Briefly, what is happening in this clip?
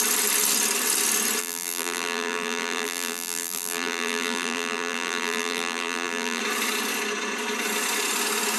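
Wood lathe running with a turning tool cutting the spinning Western red cedar blank: a scraping, hissing cut that comes and goes in stretches over the lathe's steady motor hum.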